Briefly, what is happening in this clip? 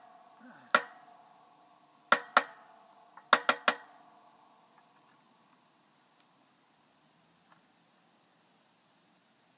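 Hand-pumped hydraulic log splitter being worked.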